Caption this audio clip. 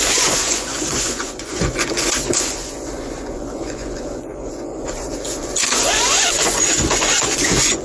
Sound effects > Vehicles
VEHMech-Samsung Galaxy Smartphone, CU Seatbelt, Click, Release, Zuzzes Nicholas Judy TDC
A seatbelt clicking and releasing with nylon zuzzes.
foley, Phone-recording, nylon, release, zuzz, click, seatbelt